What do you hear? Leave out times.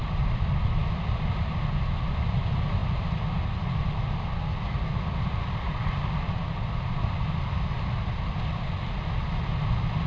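Steady rumbling hiss of a trail camera's recording noise, with no distinct animal calls.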